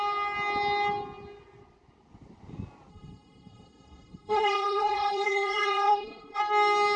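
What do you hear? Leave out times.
Vande Bharat Express electric trainset sounding its horn as it approaches: a long blast.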